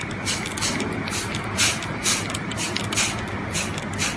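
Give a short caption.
Hand trigger spray bottle squirting water onto a shot timer in short hissing squirts.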